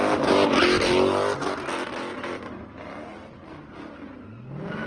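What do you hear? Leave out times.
Cars spinning donuts: engines revving up and down in repeated swells over continuous tyre squeal, loudest in several surges as the cars pass close.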